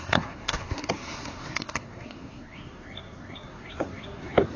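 A bird calls a quick run of about six short, rising chirps in the middle, with sharp clicks and taps scattered before and after.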